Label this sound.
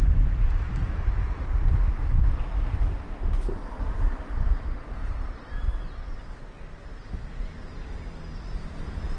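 car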